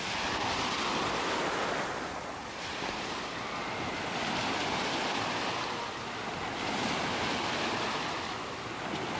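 Shallow water of a wave pool washing and lapping on its sloped beach, swelling and easing every few seconds.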